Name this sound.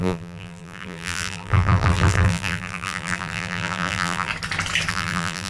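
simmering stew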